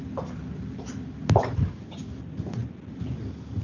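Steady low rumble and hiss of an open teleconference audio line in a pause between speakers, with a sharp click and a few faint short sounds, the clearest about one and a half seconds in.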